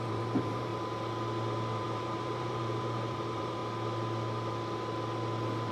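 Laser engraver sitting idle with its cooling fan running: a steady low hum with a thin, constant whine above it and one faint click about half a second in.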